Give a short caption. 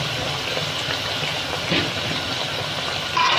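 Pakoras deep-frying in hot ghee in an aluminium wok, a steady sizzle and bubbling. A metal slotted spatula scrapes and clinks against the pan a few times as fried pakoras are lifted out.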